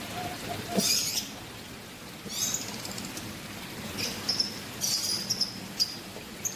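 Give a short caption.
Small birds chirping, short high calls repeated many times over a steady background hiss.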